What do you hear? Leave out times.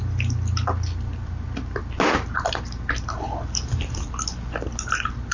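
Bubble gum being chewed, with wet mouth clicks and smacks.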